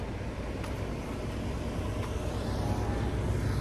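Steady low rumble of motor traffic and vehicle engines, getting a little louder toward the end.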